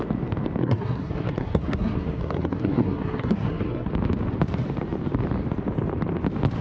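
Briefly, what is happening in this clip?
A large fireworks display with many shells bursting at once: a dense, unbroken run of overlapping low booms, with sharp cracks throughout.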